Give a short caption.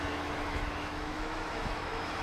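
Large Hitachi hydraulic excavator's diesel engine running under load, with a steady hydraulic whine, as it swings a bucket of soil over a dump truck.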